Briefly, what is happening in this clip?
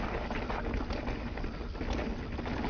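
Mountain bike descending a dirt trail, heard through a GoPro action camera: a steady rush of tyres and air with the bike rattling, and sharp knocks over bumps.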